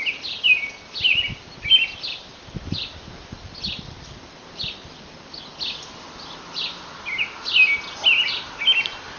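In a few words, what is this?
bird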